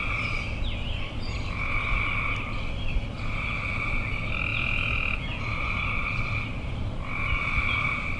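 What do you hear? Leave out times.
Tree frogs calling in a steady chorus.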